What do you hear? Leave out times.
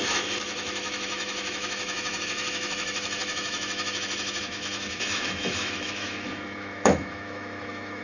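Milling machine table traversing along the X axis in sped-up footage.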